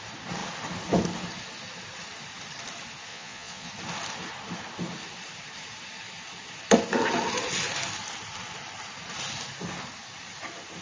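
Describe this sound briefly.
Chapati frying in oil in a frying pan.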